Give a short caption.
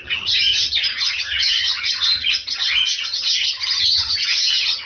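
A roomful of small pet parrots and parakeets chirping and chattering all at once, a dense, unbroken run of short high chirps.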